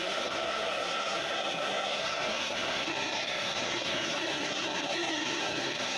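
Twin turbofan engines of a Boeing 777-200ER, Pratt & Whitney PW4000-series, running at low taxi power as the airliner turns onto the runway: a steady rushing hiss with a faint steady whine.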